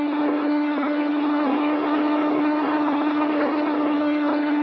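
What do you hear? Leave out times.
Skysurfer RC plane's electric motor and propeller running at steady cruise throttle, a loud, even drone with a rushing wind hiss, heard from the onboard camera.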